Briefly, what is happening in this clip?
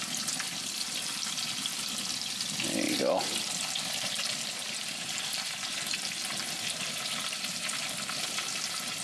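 Breaded chicken breasts shallow-frying in avocado oil, a steady sizzle with dense crackling.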